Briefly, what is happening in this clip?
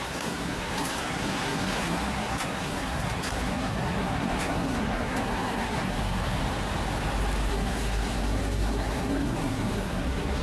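Street traffic noise: motor vehicles running past with a low rumble.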